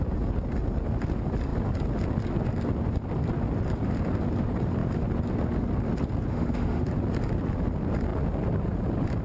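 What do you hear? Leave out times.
Wind buffeting the microphone of a small open motorboat under way, over the steady running of its outboard motor and the water along the hull.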